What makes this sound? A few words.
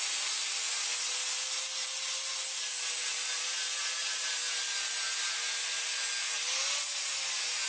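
angle grinder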